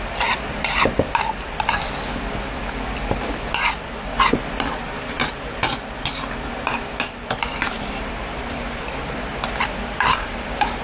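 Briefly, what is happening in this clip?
Metal cutlery scraping and clicking against a bowl again and again as rice is scooped up, in short irregular strokes.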